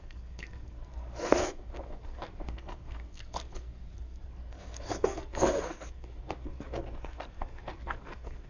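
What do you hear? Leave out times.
A person chewing mouthfuls of malatang close to the microphone, with many small wet mouth clicks.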